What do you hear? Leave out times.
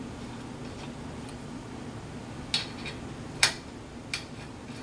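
Scattered sharp metallic clinks and knocks, about seven of them, from an aluminium plate and its bolted spindle mount clamp being handled against an aluminium-extrusion frame. A steady low hum runs underneath.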